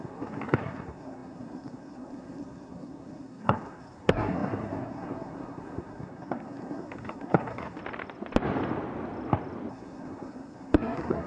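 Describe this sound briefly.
Aerial fireworks shells bursting in the sky.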